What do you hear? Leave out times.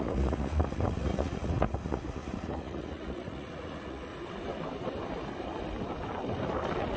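Excavator's diesel engine running steadily under load.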